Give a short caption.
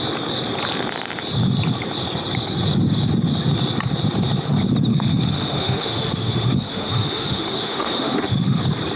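Steady high-pitched insect chorus over a low background hum.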